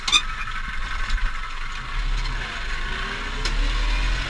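Pronar 82SA tractor's diesel engine running steadily, heard from inside the cab while pulling a cultivator across a field: a low drone with a few brief rattles from the cab.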